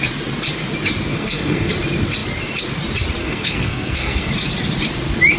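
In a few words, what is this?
bird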